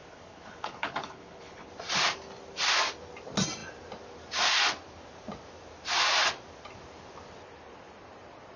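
Hand-knotting yarn on the warp threads of a carpet loom: four short rasping swishes, a few light clicks, and one sharp click about three seconds in.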